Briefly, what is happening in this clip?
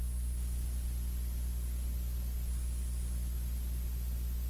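Steady electrical mains hum with its overtones, a faint hiss and a faint high whine that dips now and then. This is the recording's noise floor, with no programme sound yet.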